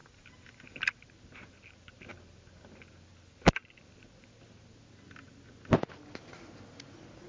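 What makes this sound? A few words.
bang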